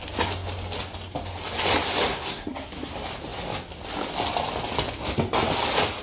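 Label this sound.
packaging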